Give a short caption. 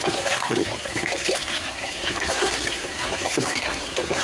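Kayak paddle strokes in calm canal water.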